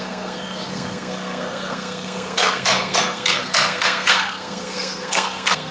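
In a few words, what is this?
knocks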